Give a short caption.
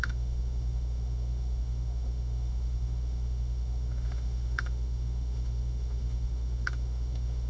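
Small screwdriver driving the tiny screws that hold a replacement laptop LCD panel in its lid: about six sharp clicks spread out, some after a brief run of fast ticks, over a steady low hum.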